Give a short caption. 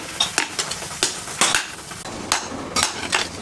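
Hand hammer striking red-hot leaf spring steel on a steel post anvil, forging a butcher knife blade.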